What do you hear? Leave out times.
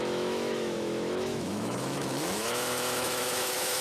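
X275 import drag car's engine revving hard, its pitch dropping and climbing again several times.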